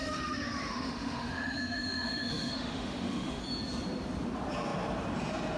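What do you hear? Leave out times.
London Underground S7 Stock trains.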